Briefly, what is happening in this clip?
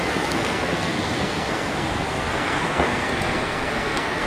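Steady noise of surf and wind, even and unbroken, with no distinct events.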